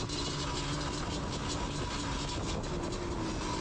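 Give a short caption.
Yamaha Banshee 350's twin-cylinder two-stroke engine running at fairly steady, moderate revs as the quad is ridden along.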